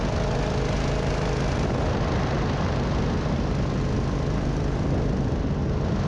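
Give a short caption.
Engine and pusher propeller of a powered parachute running steadily in cruising flight, at an even, loud level throughout.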